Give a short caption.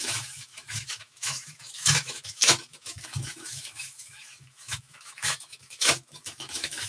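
Foil trading-card pack wrappers being torn open and crinkled by hand, with the cards inside handled and set down. Many sharp, irregular crackles and snaps.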